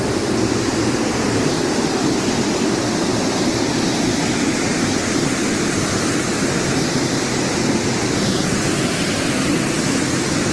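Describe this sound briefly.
Steady rush of river water and a small waterfall pouring over rocks.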